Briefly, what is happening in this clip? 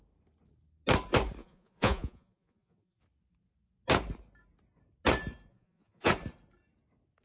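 AR-15-style short-barrelled rifle fired without a suppressor.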